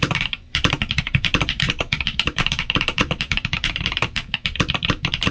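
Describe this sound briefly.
Fast, continuous typing on an MKC75 mechanical keyboard built top-mount with case foam and PCB sheet foam, fitted with Kailh Cream linear switches and DS-profile ABS keycaps.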